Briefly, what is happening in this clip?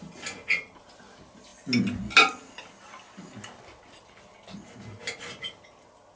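A fork clinking against a plate a few times as someone eats.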